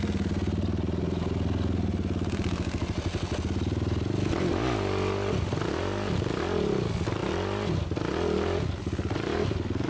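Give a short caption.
Yamaha YFZ450R sport quad's single-cylinder four-stroke engine revving up and down, its pitch rising and falling.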